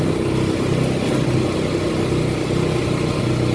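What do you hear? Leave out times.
Yamaha Xeon scooter's single-cylinder four-stroke engine running steadily at low riding speed, heard from the rider's seat.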